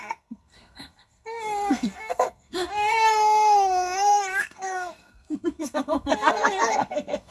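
A three-month-old baby crying in long, high-pitched wails, each held for up to about a second and a half, with short pauses between them. Near the end a woman laughs in short, quick bursts alongside the cry.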